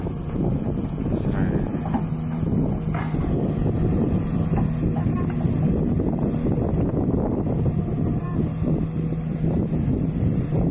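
Sumitomo SH210 hydraulic excavator's diesel engine running under load as it digs and lifts a bucket of soil, with a steady hum that comes in about two seconds in. Wind on the microphone adds a rushing noise.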